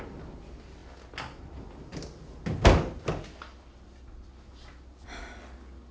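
Wooden classroom door being opened and shut, closing with a sharp bang about two and a half seconds in and a smaller knock just after.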